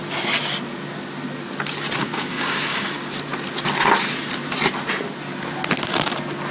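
Paper pages of a thick book being turned and flicked by hand: quiet, irregular rustling and crinkling, with a sharp page snap about four seconds in and a quick run of crackles near the end.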